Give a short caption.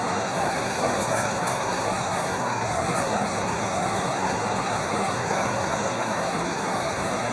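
Rushing whitewater of a swift mountain river over boulders, a steady, unbroken roar of rapids.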